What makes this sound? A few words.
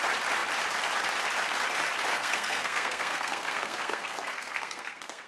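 applause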